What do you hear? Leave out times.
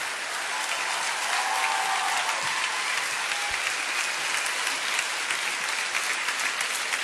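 Studio audience applauding steadily, with a few cheers rising over the clapping.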